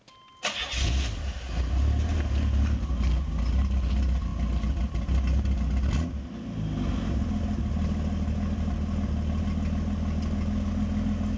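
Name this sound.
car engine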